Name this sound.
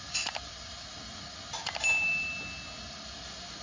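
dishes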